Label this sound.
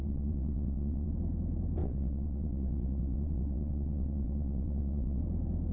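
truck engine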